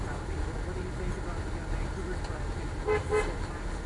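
Two short car-horn toots in quick succession about three seconds in, over the steady low rumble of a vehicle driving.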